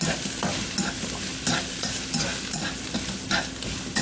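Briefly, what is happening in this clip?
King oyster mushroom and carrot strips sizzling in hot oil in a nonstick wok while being stirred with chopsticks, which give frequent sharp taps and clicks against the pan over a steady hiss.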